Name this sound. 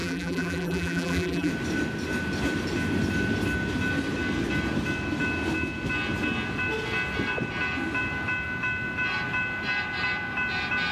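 train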